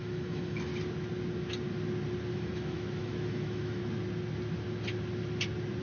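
Cabin noise of a Boeing 767-300ER taxiing: its wing-mounted turbofan engines running at low taxi thrust, a steady rumble with a constant mid-pitched hum. A few light clicks or rattles come through, the loudest near the end.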